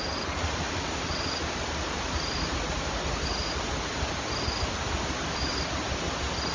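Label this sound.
insect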